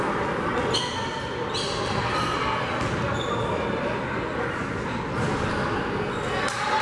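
Basketball bounced on a hardwood gym floor at the free-throw line, over steady crowd chatter echoing in the gym.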